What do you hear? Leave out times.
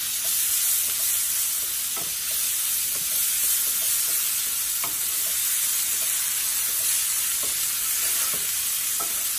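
Coriander leaves, garlic and onion sizzling in mustard oil in a nonstick frying pan, stirred with a wooden spatula that scrapes and taps the pan now and then.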